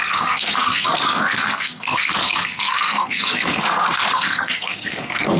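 Kitchen tap running into a stainless steel sink while pieces of catfish are rinsed and rubbed by hand under the stream, water splashing steadily, with brief breaks as the hands move and a heavier splash near the end.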